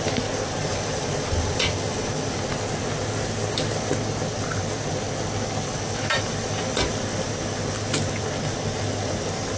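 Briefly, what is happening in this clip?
Scattered sharp clicks and knocks.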